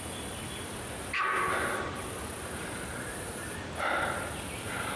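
Sambar deer doe honking its alarm call after being spooked: a short, loud honk about a second in, the loudest, and another about four seconds in, with a fainter one right at the start.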